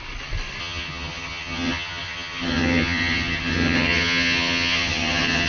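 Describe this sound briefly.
KTM 250 EXC two-stroke dirt bike engine being ridden hard, revving up through the gears and dropping off again and again, heard from on board the bike.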